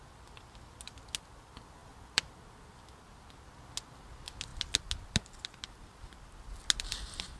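Small wood campfire crackling, with sharp irregular pops and snaps that come more often in the second half. A short rustle comes near the end.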